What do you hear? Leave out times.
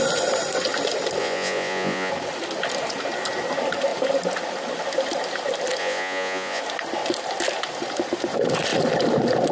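Underwater sound picked up through a camera housing: a steady muffled wash of water.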